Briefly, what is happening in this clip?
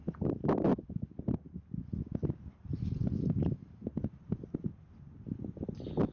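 Irregular low rumbling and thumps from wind buffeting and handling noise on a handheld camera's microphone while walking over grass.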